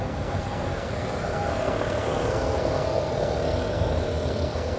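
Backpack leaf blower engine running steadily, slightly louder from about two seconds in.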